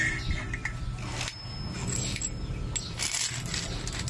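Steel parts of a press-fit bearing puller and a sealed hub bearing clinking against each other as they are handled and taken apart: a few light metallic clicks and one brief high ring.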